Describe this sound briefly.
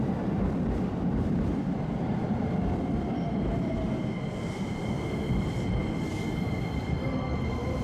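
Keikyu 1500-series electric train pulling into the platform and slowing to a stop, with a steady rumble as the cars roll past.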